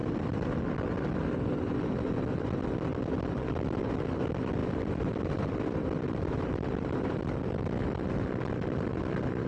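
Motorcycle engine running steadily at cruising speed, with a constant rush of wind noise over the microphone.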